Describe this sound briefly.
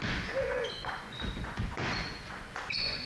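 Table tennis rally.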